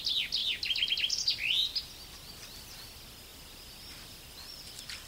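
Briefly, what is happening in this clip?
Small songbirds singing.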